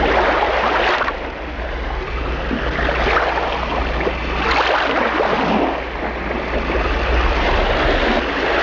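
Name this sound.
waves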